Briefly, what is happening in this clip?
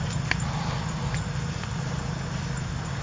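Wind buffeting the microphone in an open field, a steady low rumble that rises and falls in level.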